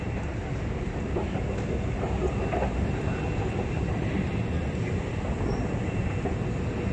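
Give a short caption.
Steady low rumble of a London Underground station heard while riding down an escalator, with a faint steady high whine over it.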